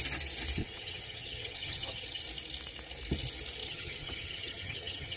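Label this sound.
water tap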